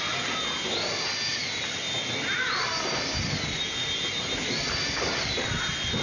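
Small toy RC helicopter's electric rotor motors whining, the high pitch rising and falling every second or two as it flies.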